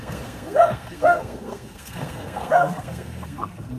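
Small dog barking: three short, sharp barks, two about half a second apart and a third about a second and a half later.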